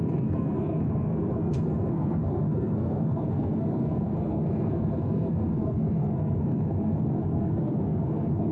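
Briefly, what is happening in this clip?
Steady jet airliner cabin noise in cruise: a dense low rumble of engines and airflow.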